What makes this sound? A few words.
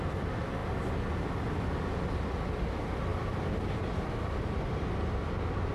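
ship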